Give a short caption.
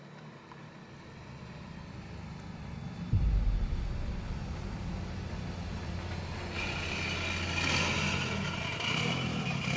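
Motorcycle engine noise, running and revving, fading up from silence.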